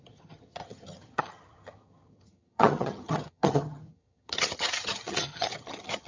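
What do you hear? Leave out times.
Packaged snack pouches crinkling and clicking as they are handled and dropped into a clear plastic bin, with a cardboard box rustling.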